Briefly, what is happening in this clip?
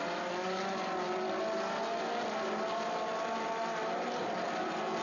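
Several Ferrari 458 Challenge race cars' V8 engines at high revs on track, their overlapping engine notes repeatedly climbing and falling as the cars accelerate and shift.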